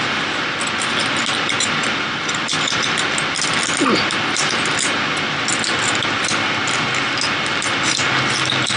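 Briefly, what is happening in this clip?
Aluminium foil crinkling in many small, irregular crackles as foil wraps are handled, twisted and pulled off the fingertips to lift soaked-off nail polish.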